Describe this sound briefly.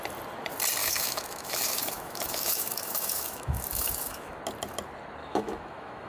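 Dry, crispy kelp pieces rustling and scraping as they are tipped from a glass bowl into a cardboard snack can.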